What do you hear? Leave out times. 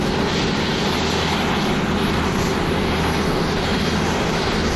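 Steady drone of an Airbus A320 airliner, a low, even hum with a hiss over it.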